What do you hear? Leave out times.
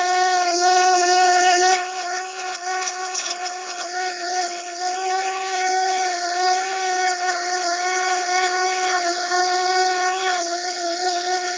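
Backpack brush cutter's small petrol engine running at high revs with a steady, high-pitched buzz as it cuts weeds.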